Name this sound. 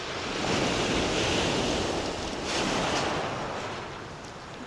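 ocean waves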